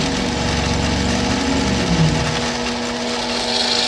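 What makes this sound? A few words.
drill press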